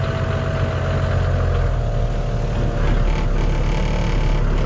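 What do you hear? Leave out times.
Toyota Land Cruiser 70-series engine running as the four-wheel drive pulls forward out of a hole that had lifted one wheel.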